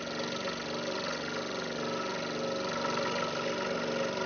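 Electric scroll saw running steadily, its up-and-down blade cutting into a small wooden board as it is fed in slowly.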